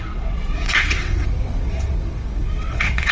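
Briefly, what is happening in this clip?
Kitchen knife slicing through a green capsicum and striking a wooden chopping board: about seven sharp, irregular chops.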